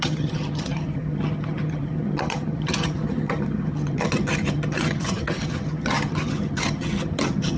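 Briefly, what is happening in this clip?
Scissors snipping through a paper plate.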